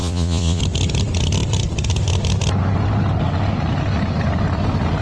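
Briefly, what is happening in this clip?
Twin-turbocharged Pro Line race engine of a drag-racing Mustang running steadily at idle as the car creeps forward.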